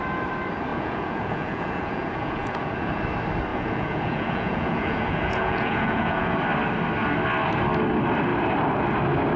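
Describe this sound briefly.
Boeing 757 jet engines at takeoff power during the takeoff roll and lift-off.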